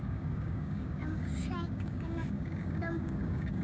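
Steady low road and engine noise inside a moving car's cabin, with a faint voice sounding a few short times from about a second in.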